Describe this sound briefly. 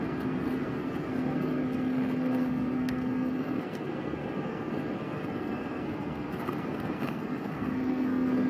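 Airliner jet engines and airflow heard from inside the passenger cabin during the climb after takeoff.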